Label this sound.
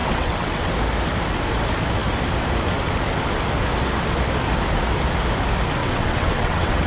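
ambient noise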